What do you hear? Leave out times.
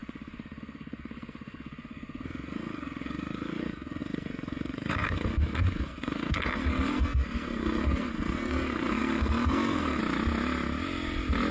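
Off-road motorbike engine running along a rough trail.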